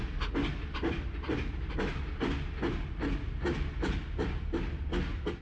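Steam-train chugging, evenly paced at about three chuffs a second over a steady low rumble. It cuts off suddenly near the end.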